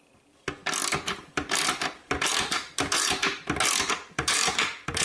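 Ratchet wrench clicking in repeated back-and-forth strokes, about one every 0.7 seconds, as it tightens a lock nut onto a bolt. It starts under a second in.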